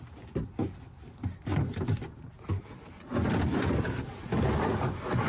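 Tools and equipment being handled and stowed in a service van: a few separate knocks, the sharpest about one and a half seconds in, then a longer run of clattering and rustling from a little past halfway.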